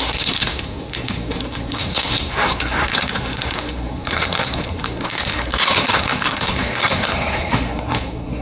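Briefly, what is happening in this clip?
Crinkling and rustling of a plastic soft-bait package being opened and handled.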